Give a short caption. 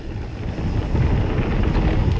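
Wind buffeting the microphone of an action camera on a mountain bike riding down a dirt trail, with the tyres rolling over dirt and scattered knocks and rattles from bumps.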